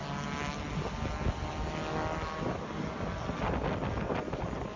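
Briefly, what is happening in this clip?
Several hobby stock race car engines running on the track, their pitch rising and falling, with wind buffeting the microphone.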